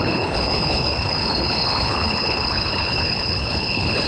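Crickets trilling steadily in two continuous high-pitched bands, over a low, rumbling background noise.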